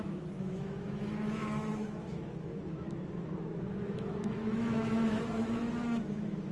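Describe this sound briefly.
Several Brisca F2 stock cars racing round the oval, their engines revving and easing in a continuous rising and falling drone as the pack laps past.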